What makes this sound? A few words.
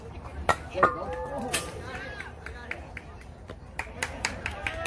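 softball bat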